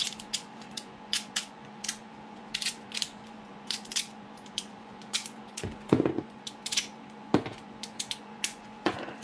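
Thin supports on a freshly printed resin 3D print snapping off under the fingers: an irregular run of small sharp clicks and cracks, with a few louder snaps in the second half. A faint steady hum runs underneath.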